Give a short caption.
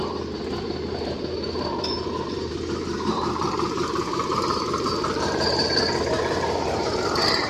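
Sonalika DI 745 III tractor's diesel engine idling steadily.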